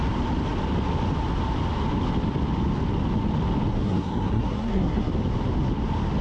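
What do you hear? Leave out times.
Wind rushing over a handlebar-mounted action camera and road-bike tyres rolling on asphalt during a fast downhill run, a steady rumble with a constant high whine through it.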